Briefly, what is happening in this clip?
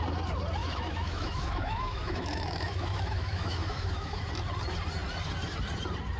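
Whine of a radio-controlled crawler truck's electric motor and gears, rising and falling in pitch as it is throttled on and off.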